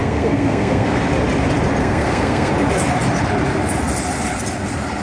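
Passenger train running past at speed: the coaches' wheels rumbling and clattering on the rails, then the trailing Class 47 diesel locomotive going by near the end, with the noise starting to fall away as it leaves.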